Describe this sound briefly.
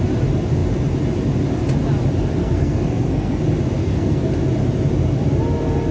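Airliner cabin noise in flight: the steady rumble of the jet engines and airflow, with a faint steady whine running through it.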